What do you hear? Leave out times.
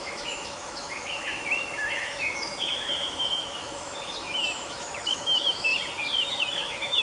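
Several songbirds singing and chirping in quick overlapping phrases, in clusters that come and go, over a steady low background drone.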